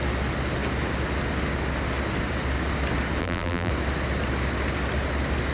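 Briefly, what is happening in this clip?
Steady low rumble with a rushing noise over it, even and unbroken, with a few faint ticks.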